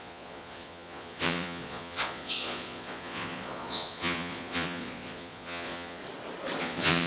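Basketball game on a hardwood gym floor: the ball bouncing in sharp, separate thuds, with short high sneaker squeaks about three and a half seconds in, all echoing in the large hall.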